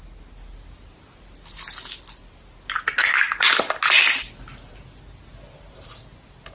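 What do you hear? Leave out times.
Small plastic sequin-and-glitter cases being handled and opened: sharp plastic clicks and snaps.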